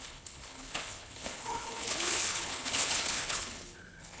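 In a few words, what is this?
snack packet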